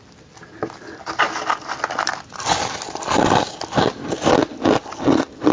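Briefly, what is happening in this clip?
Close-miked biting and chewing of refrozen purple crushed ice, many sharp crunches in quick succession.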